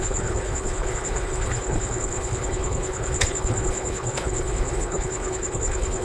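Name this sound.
keyboard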